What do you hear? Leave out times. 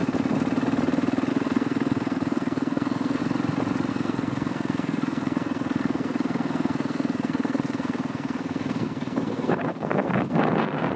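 Motocross dirt bike engines running at a fairly steady pitch.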